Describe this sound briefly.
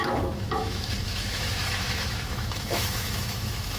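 Ground elk sizzling on a Blackstone steel flat-top griddle.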